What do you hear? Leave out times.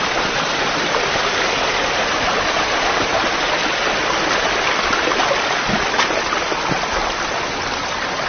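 Stream water rushing over rocks, a steady hiss.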